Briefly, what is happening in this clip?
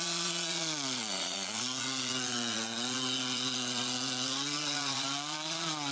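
Two-stroke chainsaw running at high revs while cutting through ice, its pitch dipping again and again as the bar takes the load.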